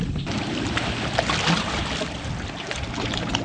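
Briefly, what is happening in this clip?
Lake water lapping against a fishing kayak's hull.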